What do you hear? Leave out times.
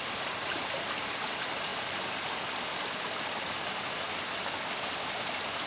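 Small woodland stream spilling over rocks in a little cascade: a steady sound of running water.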